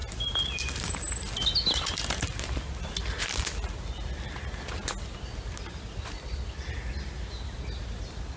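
Footsteps on dry forest floor, twigs snapping and litter crunching in a string of sharp cracks, the loudest just before three and a half seconds in, then quieter. A few faint bird chirps.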